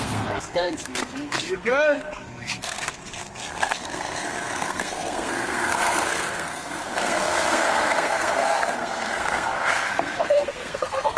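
Skateboard wheels rolling fast down a steep asphalt street: a steady rolling rush from about three and a half seconds in until nearly the end. Brief voices and laughter come at the start, around one and a half seconds in, and near the end.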